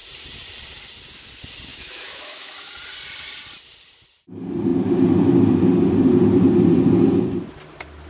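Belt grinder running with a steel sword blade held against the belt, a steady hiss of grinding. About four seconds in it cuts off abruptly, and a gas forge burner runs loud and low for about three seconds, then stops.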